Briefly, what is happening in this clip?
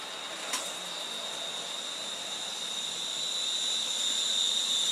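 ScotRail class 380 Siemens Desiro electric multiple unit moving past on the track.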